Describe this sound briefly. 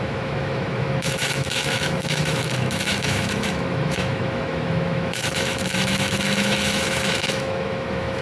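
Stick (MMA) welding arc from a Multipro 160A inverter welder with a 2.6 mm electrode, run on a 900-watt household supply: the arc is struck again and again in short crackling snaps.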